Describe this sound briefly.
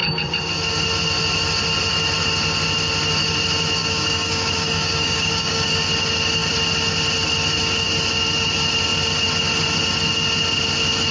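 Harrison lathe running under power, turning the diameter of a cast cylinder cover: a steady gear whine with a fast ticking.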